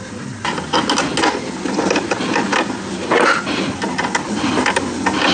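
Small metal parts clicking and ticking at irregular intervals as a low shank snap-on adapter is fitted onto a sewing machine's presser bar and its holder screw is turned with a small screwdriver.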